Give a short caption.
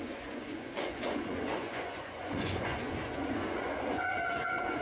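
Choshi Electric Railway electric railcar rolling slowly into a terminus station, heard from the driver's cab: steady running noise with irregular clicks and knocks as the wheels cross rail joints and points.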